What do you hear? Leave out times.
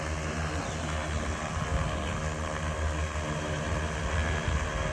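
Large multirotor drone hovering, its motors and propellers making a steady buzz with a low hum and many layered tones.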